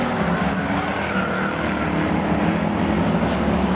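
Engines of several figure-8 race cars running hard together as the pack comes round, a loud steady mix of overlapping engine notes.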